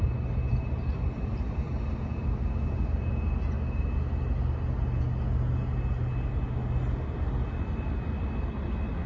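Steady low diesel engine drone from a container ship and the tug working alongside it, with a faint, steady high whine above it.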